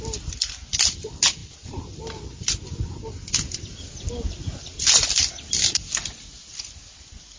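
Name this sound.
twigs snapping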